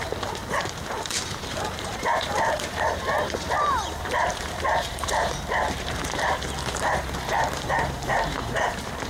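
A dog barking over and over, about two barks a second for several seconds. A single sharp click comes about one and a half seconds in.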